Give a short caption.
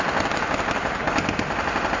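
Dense gunfire from reenactors firing blank rounds: rapid machine-gun bursts and single shots overlapping, with hardly a gap between them.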